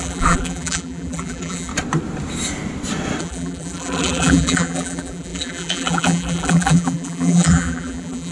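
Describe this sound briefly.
Small metal parts clicking and clinking as a drilled metal block is fitted onto the carburetor's throttle and choke linkage rod. The clicks come at irregular intervals, with a few sharper ticks.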